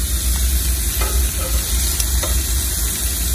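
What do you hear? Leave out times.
Steak pieces and asparagus sizzling steadily on a cast-iron griddle top over a dual-burner camp stove.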